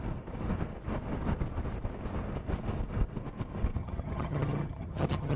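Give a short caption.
Wind buffeting the microphone in gusts: a rumbling, fluctuating rush with no steady engine tone.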